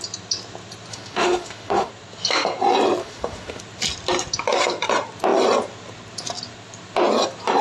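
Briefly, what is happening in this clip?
Kitchen knife cutting onion and red chilies on a cutting board.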